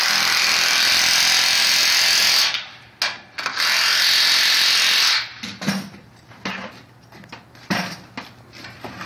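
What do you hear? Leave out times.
Cordless hammer drill boring into a concrete balcony deck, drilling anchor holes at a railing post's base plate.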